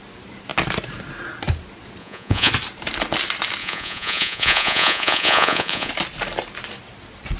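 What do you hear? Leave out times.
Plastic wrapper of a Topps Cricket Attax trading-card pack being torn open and crinkled.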